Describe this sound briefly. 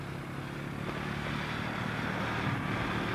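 Quad bike (ATV) engine running steadily as it drives across the snow, getting gradually louder as it approaches.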